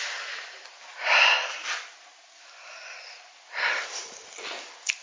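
A person breathing close to the microphone: two short breathy puffs, about a second in and near four seconds, with a short sharp click near the end.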